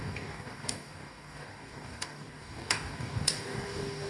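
A tube spanner working the clutch spring bolts of a motorcycle's opened clutch: a few sharp metal clicks and taps, about a second apart, as the bolts are tightened.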